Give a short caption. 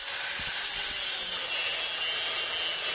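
Angle grinder with a thin cut-off disc cutting into 1-inch steel pipe.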